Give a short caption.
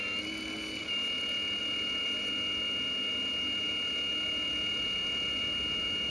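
Radio-controlled Hitachi Zaxis 870 LCH model excavator digging: its motors give a steady, high-pitched whine that steps up and down in pitch as the boom, arm and bucket move. It is louder.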